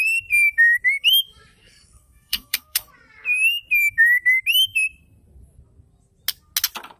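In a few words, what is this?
white-rumped shama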